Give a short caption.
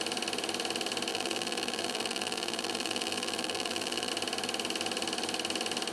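Steady mechanical whir of a film projector running, a constant hum with a few fixed tones over hiss that never changes.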